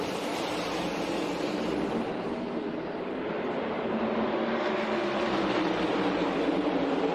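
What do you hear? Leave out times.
A full field of NASCAR Cup Series stock cars at full throttle on the opening lap, their massed V8 engines merging into one loud, steady drone. Several engine tones slide up and down as cars pass.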